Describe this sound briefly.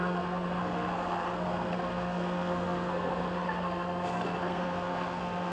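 Heavy rain hissing down onto floodwater, with a steady, unchanging engine hum underneath.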